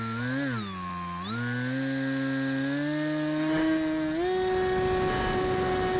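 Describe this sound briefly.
Multiplex EasyStar II's electric motor and pusher propeller spinning up at launch.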